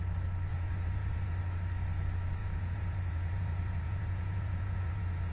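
A steady low hum under a faint even hiss, with nothing else happening: room tone.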